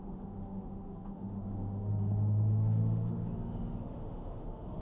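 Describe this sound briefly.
Nissan 370Z's 3.7-litre V6 engine running at speed on a race track, heard from inside the cabin.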